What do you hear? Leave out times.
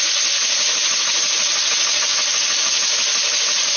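Scratch-built model diagonal paddle steamer engine running fast with a steady, loud hiss, its paddle wheels spinning. The builder says it is not yet running right.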